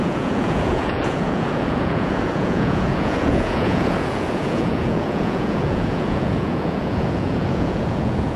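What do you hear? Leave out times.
Whitewater rapids of the Tallulah River rushing close by, loud and steady, a dense churning water noise with no let-up.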